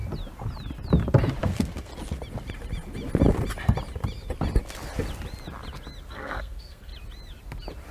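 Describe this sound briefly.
Birds calling outdoors, a long run of short, repeated high chirps, over irregular low knocks and bumps of the camera and kayak being handled at the water's edge.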